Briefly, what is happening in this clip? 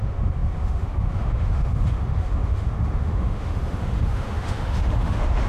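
A tram running on its rails, heard from aboard: a steady rumble of wheels and running gear with scattered clicks and clacks over the track.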